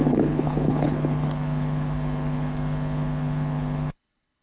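Steady electrical mains hum through the microphone and sound system, loud and buzzing with many overtones, with a few brief voice sounds in the first second or so. The hum cuts off abruptly to dead silence about four seconds in.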